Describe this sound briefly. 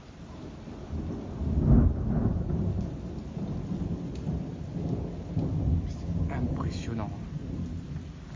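Thunder rumbling continuously over rain during a violent thunderstorm.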